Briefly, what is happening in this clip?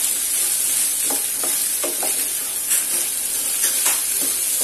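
Chopped okra sizzling steadily in hot oil in a frying pan, with a spatula knocking and scraping against the pan as the okra is stirred.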